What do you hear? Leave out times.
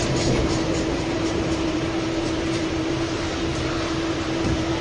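Interior of a 71-619 tram running along the track.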